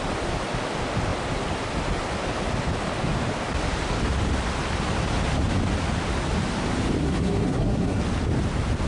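Fast river water rushing over a stony bed, a steady hiss, with wind buffeting the microphone in low rumbles that grow stronger from about three and a half seconds in.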